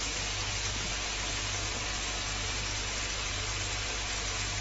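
Spiced chicken pieces frying in a nonstick pan, a steady soft sizzle with no stirring, over a low steady hum.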